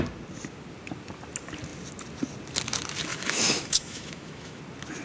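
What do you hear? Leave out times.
Paper rustling and crinkling, as of sheets of notes being handled and turned on a lectern.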